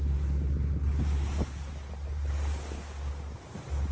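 Wind buffeting the microphone as a heavy low rumble over the wash of sea water. The rumble eases briefly about one and a half seconds in and again near the end.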